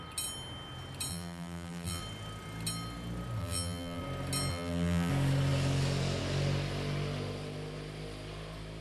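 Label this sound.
crossing bell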